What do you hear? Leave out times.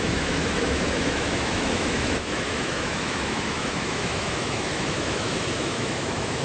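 Steady rush of a waterfall. Its level steps up and down abruptly a few times.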